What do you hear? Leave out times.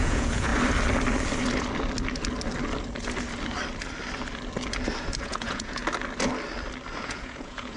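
2017 Kona Honzo hardtail mountain bike ridden along a dirt singletrack: tyres rolling on dirt and loose stones with the bike rattling over bumps, under a steady low rumble of wind on the microphone.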